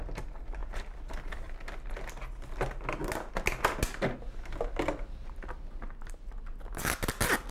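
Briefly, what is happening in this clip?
Crinkling, rustling and tearing of an injection kit's packaging as it is handled and opened, in irregular bursts.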